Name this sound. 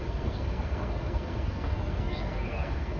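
birds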